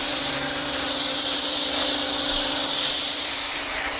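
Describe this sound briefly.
Active 2.0 electric pressure washer spraying through a McKillan's wide-mouth foam cannon.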